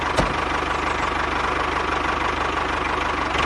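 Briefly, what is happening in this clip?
Tractor engine running steadily.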